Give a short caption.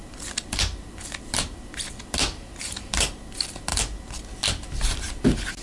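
Trading cards in rigid plastic toploader holders clacking against one another as they are moved one at a time from a stack.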